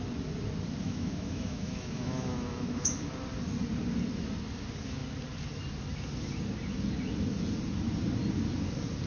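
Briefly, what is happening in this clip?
Summer woodland ambience: a faint, steady, high-pitched pulsing insect chorus over a low background rumble.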